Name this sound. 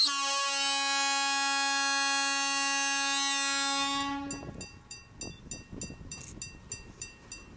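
train horn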